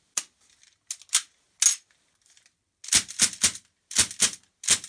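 Sig Sauer MPX CO2 air rifle: a few scattered sharp clicks, then from about three seconds in, three quick strings of shots fired in rapid succession with short pauses between them.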